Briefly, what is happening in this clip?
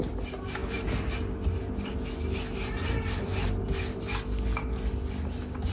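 Rolling pin rolling out pizza dough on a wooden board: faint repeated rubbing strokes, with a few light knocks of the pin on the board, over a steady low hum.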